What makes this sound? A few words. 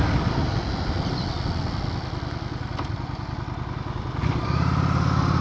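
motorcycle engine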